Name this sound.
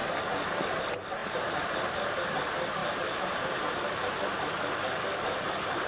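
outdoor ambience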